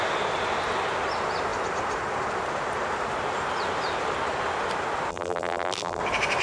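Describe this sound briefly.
Distant two-stroke chainsaw running, its engine pitch wavering up and down as it cuts.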